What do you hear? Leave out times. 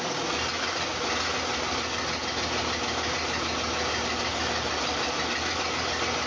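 Naturally aspirated Cummins 5.9 inline-six diesel running at idle on its first start after a rebuild, a steady diesel clatter.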